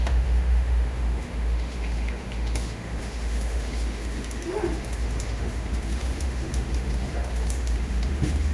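Turon (banana spring rolls) sizzling and crackling as they deep-fry in hot oil in a wok, with occasional sharp clicks. About eight and a half seconds in it cuts off suddenly to a much quieter background.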